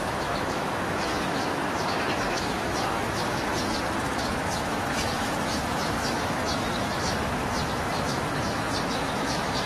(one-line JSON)
{"title": "대한민국 서울특별시 서초구 양재동 261-23 - Yangjaecheon, Summer, Bus, Sparrow", "date": "2019-07-27 15:30:00", "description": "Yangjaecheon Stream, Summer, Monsoon, Sparrow, vehicle passing by\n양재천, 여름, 장마철, 참새", "latitude": "37.48", "longitude": "127.04", "altitude": "30", "timezone": "Asia/Seoul"}